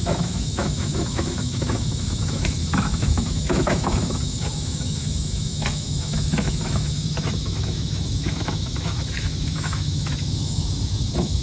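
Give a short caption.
Scissors snipping through thin cereal-box cardboard, with irregular clicks and rustles as the box is cut and handled. Insects trill steadily in the background.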